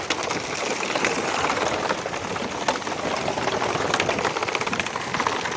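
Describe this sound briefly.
Rapid irregular tapping and pattering of freshly netted skipjack tuna flapping and beating their tails against the net and bamboo slats, mixed with splashing water.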